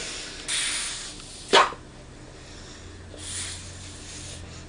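A person breathing in and blowing air into a rubber whoopee cushion to inflate it, with a brief loud burst of breath about two seconds in.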